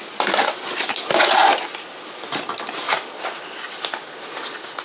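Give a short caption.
Packaging handled by hand: scattered clicks, taps and rustles from cardboard boxes, a pen case and a watch box being lifted and set down.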